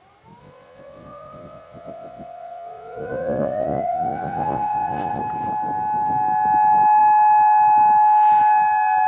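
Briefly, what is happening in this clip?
Federal Signal tornado sirens winding up one after another.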